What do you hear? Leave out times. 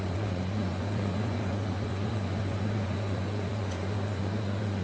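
Steady low hum with an even hiss behind it, unchanging throughout.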